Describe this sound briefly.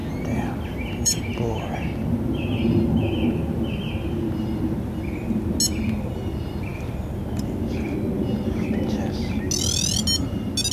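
Small birds chirping repeatedly over a steady low background rumble.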